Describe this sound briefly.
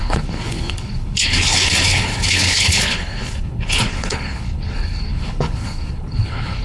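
Scattered clicks, knocks and rattles from an adult tricycle's metal frame and wire baskets as it is lifted and turned by hand.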